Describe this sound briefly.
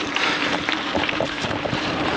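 Wind rushing over the microphone and tyre noise from a gravel bike on the move, with a steady low hum underneath and scattered small clicks.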